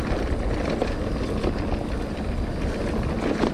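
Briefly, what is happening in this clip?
Mountain bike rolling fast over a rough dirt trail, recorded by the rider's action camera: steady tyre roar on dirt and wind rushing over the microphone, with occasional knocks and rattles from the bike over bumps.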